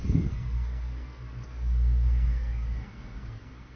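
A deep low rumble with a short thump about a third of a second in. It grows louder for about a second near the middle, then cuts off suddenly.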